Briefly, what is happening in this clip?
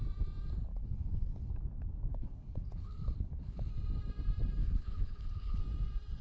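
Small electric gear motors of a Yigong YG258C RC excavator whining in three short runs as it drives and turns on its tracks, with its simulated engine sound switched off. A steady low rumble of wind on the microphone runs underneath.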